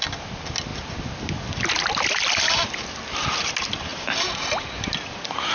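Water splashing with scattered light clicks and knocks as a hooked smallmouth bass is reeled up beside a kayak, in a burst about two seconds in and again near the end.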